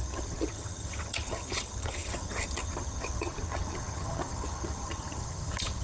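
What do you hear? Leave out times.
Close-up eating.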